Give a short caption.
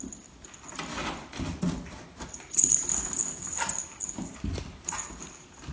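Kittens scrambling in and on a cardboard box: irregular soft thumps, scratches and scrapes against the cardboard.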